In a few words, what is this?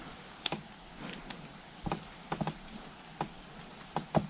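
handling noise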